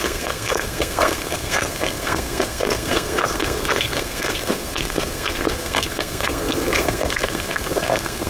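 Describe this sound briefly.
Close-miked chewing of a nikumaki onigiri, a rice ball wrapped in pork belly.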